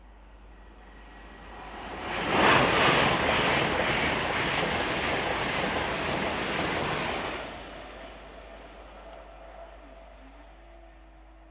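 An LNER Azuma high-speed train passing close by at speed. Its rushing noise swells from about one and a half seconds in, is loudest for about five seconds as the train goes by, then dies away.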